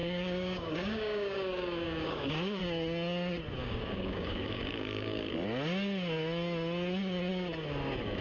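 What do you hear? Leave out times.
Yamaha YZ125 two-stroke single-cylinder motocross engine under hard riding, its pitch rising sharply and dropping back again and again as the throttle is opened and chopped and the gears change. Heard from a chest-mounted camera on the rider.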